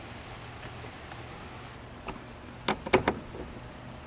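A screwdriver and a plastic licence-plate frame being worked loose from a truck's rear bumper. There is a click at the start, then a handful of sharp clicks and ticks in the second half, over a faint steady hum.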